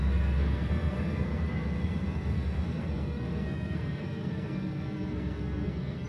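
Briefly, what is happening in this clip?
Scania L113CRL city bus heard from a seat inside: engine and drivetrain running with a low rumble and a whine that falls slowly in pitch as the bus slows.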